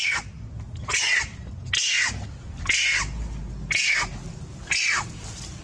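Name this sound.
monkey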